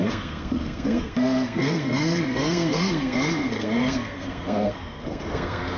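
Dirt bike engine revving up and down repeatedly, its pitch rising and falling about twice a second, then running steadier near the end.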